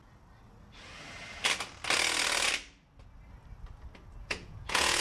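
Cordless impact wrench hammering on the front wheel hub bolts in two bursts: a longer one about one and a half seconds in, lasting about a second, and a short one near the end.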